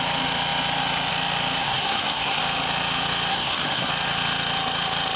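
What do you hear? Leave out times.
Blue Bird D110 towed spring-tine dethatcher running, its small petrol engine spinning the tine rotor as it rakes thatch out of the turf, together with the ride-on garden tractor's engine towing it. A steady, continuous engine sound.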